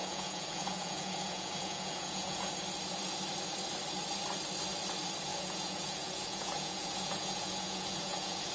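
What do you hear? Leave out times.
Metal lathe running while a cutting tool turns down a rusty die steel bar.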